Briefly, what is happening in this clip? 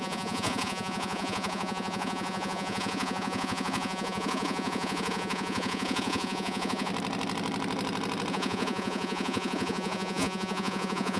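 Nitro-burning Super Twin Top Fuel Harley-Davidson V-twin drag bike engine idling steadily.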